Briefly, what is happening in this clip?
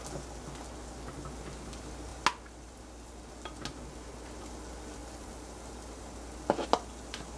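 Eggs frying in oil in a large pan, with loud sizzling and spitting crackles. A spatula knocks and scrapes in the pan.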